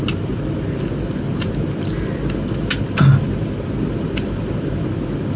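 Plastic CD jewel cases and their booklets being handled, giving scattered light clicks and taps over a steady low room hum, with one louder knock a little past halfway.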